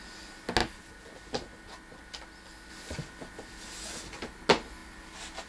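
A few light knocks and handling noises of a folded cardboard game board being taken out of its box and unfolded, the loudest knock just under four and a half seconds in, over quiet room tone.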